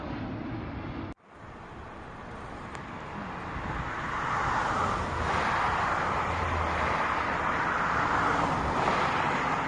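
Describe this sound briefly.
Jet airliner engine noise.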